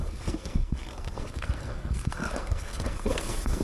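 Irregular footsteps of riding boots scuffing and crunching on dry dirt and loose stones, with knocks and rattles from a dirt bike being walked down a steep trail. A sharper click comes just before the end.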